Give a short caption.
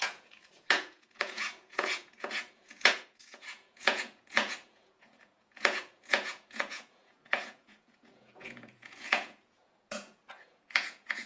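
Kitchen knife knocking on a wooden cutting board. There are a few scattered, quiet knocks while chicken breast is cut.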